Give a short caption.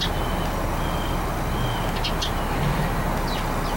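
Outdoor ambience with a steady background hiss and faint, scattered short bird chirps and ticks.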